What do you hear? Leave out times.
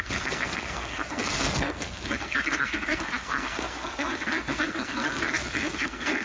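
A flock of mallards quacking continuously, many calls overlapping, as they crowd in for food.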